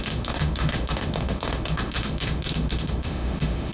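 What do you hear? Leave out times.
Long fingernails tapping quickly on a countertop.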